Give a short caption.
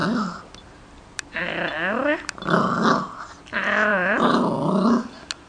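Yorkshire terrier growling in about five bouts, some sliding up and down in pitch into a whiny growl.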